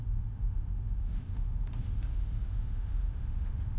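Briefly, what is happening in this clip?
Steady low rumble of a car heard from inside its cabin as it drives slowly.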